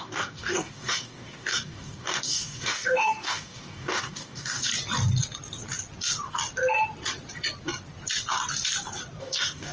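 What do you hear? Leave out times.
Close-up crunching and chewing of a mouthful of dry sesame and mixed seeds: a dense, irregular run of sharp, crisp crunches.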